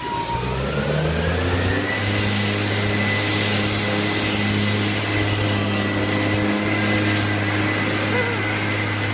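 Six-wheel airport rescue and firefighting truck's diesel engine revving up as the truck pulls away, then running steadily under load with a high steady whine over the drone. It drives while pumping water out of its under-truck nozzles.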